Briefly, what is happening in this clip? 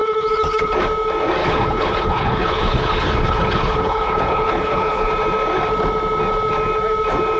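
Traxxas X-Maxx RC truck's brushless electric drive: a steady high whine from the motor and speed controller.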